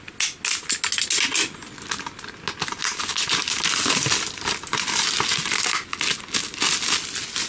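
Plastic shrink-wrap being torn and crinkled off a Blu-ray case: an irregular run of crackles and sharp snaps.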